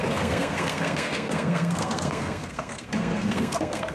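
Wooden shuttering boards being wrenched and broken apart, with a few sharp knocks and clatters over a continuous low, engine-like rumble.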